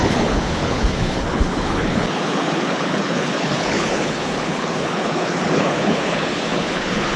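Ocean surf washing onto the beach, with wind buffeting the microphone. The low wind rumble drops away about two seconds in.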